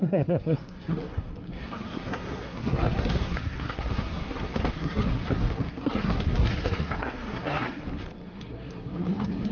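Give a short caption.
Mountain bike riding fast down a rocky dirt trail: steady tyre rumble on dirt and rock, with frequent knocks and rattles from the bike as it hits rocks and roots.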